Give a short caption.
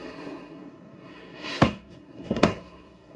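Plastic water-filter housing and carbon block cartridge being handled and set down on a countertop.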